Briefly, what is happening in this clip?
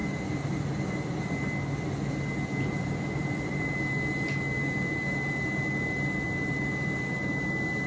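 Indesit 6 kg front-loading washing machine spinning its drum with water still inside: water churning against the door glass over a steady motor hum with a high whine.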